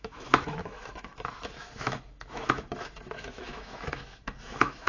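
Dark green cardstock being folded along its score lines and the creases burnished with a bone folder: paper rustling with several short, sharp scraping strokes.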